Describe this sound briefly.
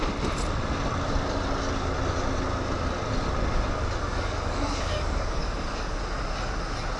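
Motorcycle engine running under way in traffic, heard from a helmet-mounted camera with wind and road noise.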